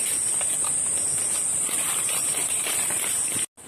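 Insects chirring in a steady, high-pitched drone, with scattered faint ticks. It cuts out abruptly near the end and comes back fainter.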